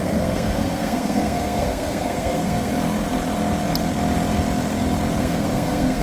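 A small 2 hp Johnson two-stroke outboard motor running at a steady speed, driving the boat along.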